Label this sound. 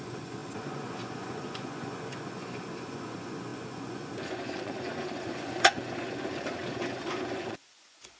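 electric kettle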